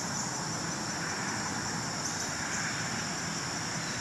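Steady high-pitched chorus of insects trilling together, faint and unbroken.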